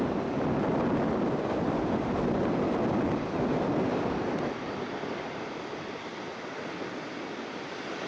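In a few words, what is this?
jet airliner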